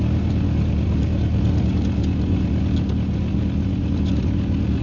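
Steady engine and road noise of a motor vehicle driving along a road, heard from inside the vehicle, with faint light rattles.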